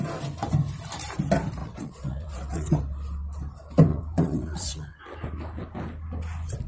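Hands laying firewood and kindling in a fire pit: irregular rustling with short wooden knocks and clicks, the loudest about four seconds in.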